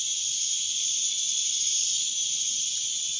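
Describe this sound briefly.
Dense chorus of insects droning high and steady with a slow pulsing.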